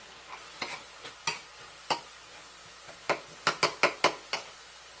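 Metal utensil clinking and scraping against a skillet while stirring browning ground turkey: scattered sharp taps, with a quick run of them past the middle.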